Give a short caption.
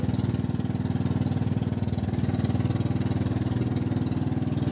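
A motor vehicle's engine running steadily and loudly at an unchanging speed.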